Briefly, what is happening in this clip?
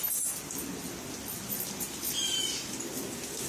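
A bird calling repeatedly.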